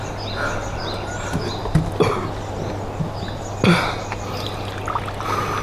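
Small porcelain cups knocking against a wooden tabletop a few times, the loudest knock about three and a half seconds in, then tea poured from a ceramic teapot into a cup near the end.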